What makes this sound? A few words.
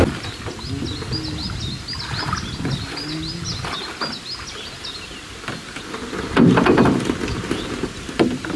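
outboard motor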